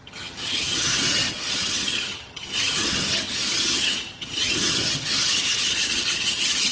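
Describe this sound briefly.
R2 steel kitchen knife blade scraped back and forth across a wet Japanese water stone in rasping strokes.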